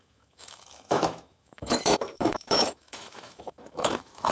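Metal hand tools clinking and clattering as they are put into a plastic toolbox: a string of separate knocks and clinks with short quiet gaps between.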